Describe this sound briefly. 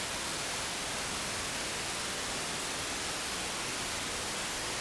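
Steady hiss of static from a radio receiver's demodulated audio, tuned to a satellite's 437.6 MHz amateur downlink.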